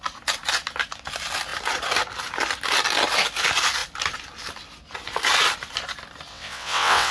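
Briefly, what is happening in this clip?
Plastic-and-cardboard blister pack of trading-card booster packs being torn open.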